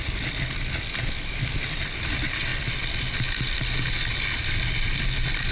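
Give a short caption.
Hope Pro 4 rear hub's freehub buzzing steadily as the mountain bike coasts, over the rumble of tyres rolling on a gravel path.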